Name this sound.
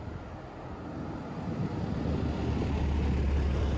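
car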